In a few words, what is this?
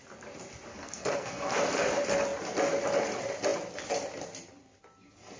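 push toy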